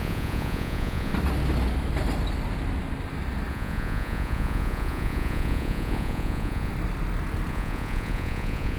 Sec., Zhongxing Rd., 五結鄉四結村 - At railroad crossing
At railroad crossing, Traffic Sound, Trains traveling through
Sony PCM D50+ Soundman OKM II